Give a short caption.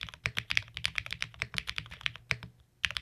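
Continuous fast typing on a NEO80 mechanical keyboard built plateless and gasket-mounted on gasket jackets, with Holy Chickies switches and Keykobo VOC keycaps. The key strokes come in a dense stream, with two short breaks.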